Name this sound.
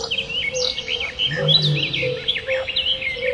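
birds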